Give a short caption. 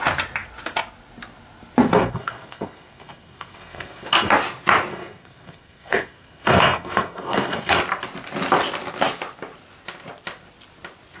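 Short clicks, taps and light metallic knocks from hand work on small hardware and tools.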